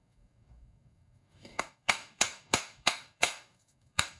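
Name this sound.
hammer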